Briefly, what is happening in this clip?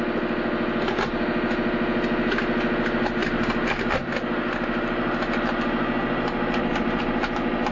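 Hydraulic press crushing a plastic toy, with many sharp cracks and snaps as the plastic gives way.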